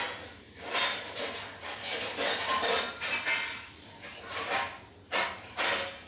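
Jute burlap cloth rustling and woollen yarn scraping through its weave as the stitch is pulled and the cloth is handled, a series of short irregular swishes.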